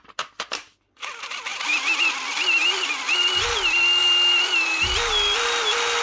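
A few clicks as a battery is snapped onto a DeWalt 18V XR brushless impact driver, then its motor starts about a second in and runs without load. The whine steps up and down in pitch unevenly instead of holding a steady speed, a fault put down to the trigger switch.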